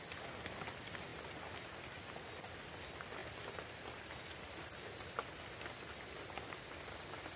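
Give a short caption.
Reticulated glass frog (Hyalinobatrachium valerioi) calling.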